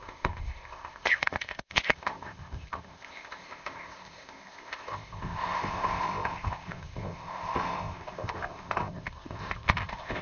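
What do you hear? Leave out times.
Wind gusts buffeting the microphone of a camera mounted on a paddled racing canoe, with water noise off the choppy lake, in uneven low rumbles.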